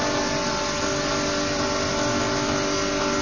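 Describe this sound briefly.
Vibratory bowl feeder running, shaking plastic bottle caps around its bowl: a loud, steady buzz with several held tones over a dense rattling noise.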